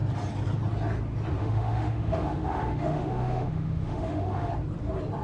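Wooden spatula stirring and scraping through thick coconut caramel sauce in a nonstick wok, over a steady low hum.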